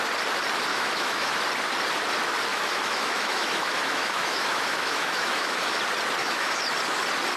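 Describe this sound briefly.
Steady rush of flowing water from a fast stream, with a few faint high chirps here and there.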